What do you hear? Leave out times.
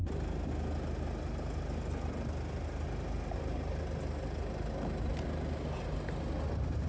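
Steady low rumble of vehicles in a city street.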